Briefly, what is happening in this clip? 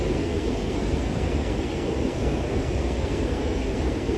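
Steady rushing noise of river rapids, with wind on the microphone; no distinct events.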